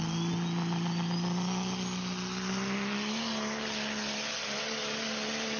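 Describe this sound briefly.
Diesel pickup truck's engine at full throttle under heavy load while pulling a sled.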